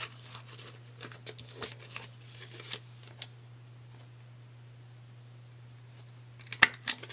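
Paper banknotes rustling and crinkling as they are handled and slipped into a cash envelope: a run of short rustles and clicks, a quieter stretch in the middle, then louder crinkling near the end. A steady low hum runs underneath.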